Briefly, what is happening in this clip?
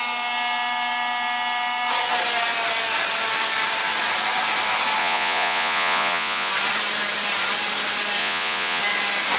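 Cordless oscillating multi-tool fitted with a carbide blade, cutting a large steel screw flush with the wall.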